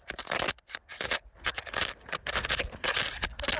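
Handling noise from a phone being carried while its holder hurries: dense, irregular rustling and scraping against the microphone.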